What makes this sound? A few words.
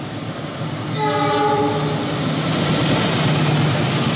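train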